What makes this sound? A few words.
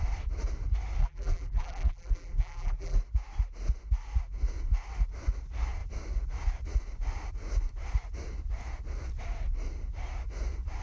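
breathing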